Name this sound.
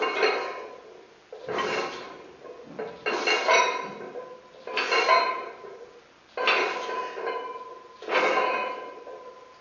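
barbell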